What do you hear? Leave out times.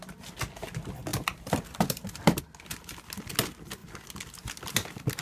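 Plastic storage bin and the wrapping-paper rolls inside it rustling and crinkling, with irregular scrapes and knocks, as a small dog clambers into the bin and turns around in it.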